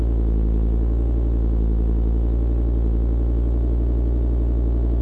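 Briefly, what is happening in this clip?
Volvo S60R's turbocharged inline-five starting through its 3-inch catted downpipe and IPD 3-inch catback exhaust, heard at the tailpipes.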